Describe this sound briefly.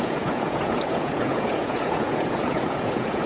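Mountain stream rushing and splashing over a low rock ledge: a steady, unbroken rush of water.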